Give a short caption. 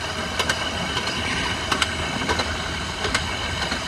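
Rail motorcar (speeder) running along the track: a steady small-engine drone.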